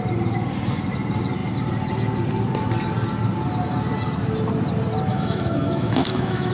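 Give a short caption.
A chicken clucking.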